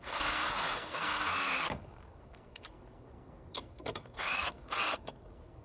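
Cordless drill/driver with a hex socket driving a lag screw through a metal saddle bracket into a wooden post. The motor whines in two runs of under a second each, then after a pause with a few clicks comes two shorter runs near the end as the screw seats.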